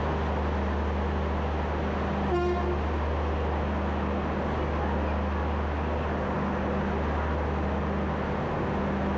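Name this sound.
diesel locomotive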